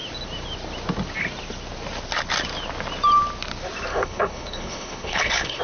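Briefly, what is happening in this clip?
Scattered faint snaps and cracks of twigs and branches as elephants feed and move among the trees.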